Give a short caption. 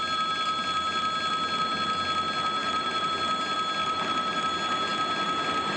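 A two-section VL11 DC electric locomotive approaches and passes on the tracks.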